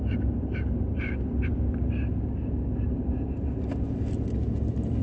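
Steady road and engine rumble inside a moving truck's cab. Over it comes a run of short, high squeaky sounds, about two a second, which stop about two seconds in. A few sharp clicks follow near the end.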